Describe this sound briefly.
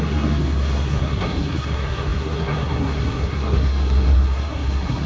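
Caterpillar 322C excavator's diesel engine running and labouring under hydraulic load as it digs, swings and dumps, its low rumble swelling several times.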